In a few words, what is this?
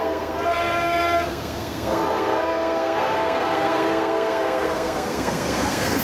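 train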